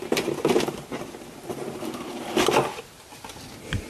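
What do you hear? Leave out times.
Cardboard kit box being handled and its lid lifted off.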